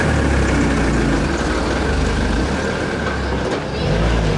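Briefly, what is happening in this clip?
Ford Transit recovery truck's engine running steadily, a dense low rumble.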